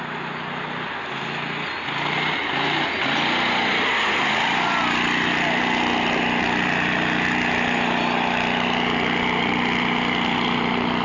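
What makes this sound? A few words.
ATV engine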